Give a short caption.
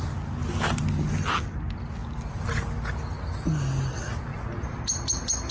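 Common blackbird giving rapid runs of sharp, high chink calls in three bursts of five or six notes.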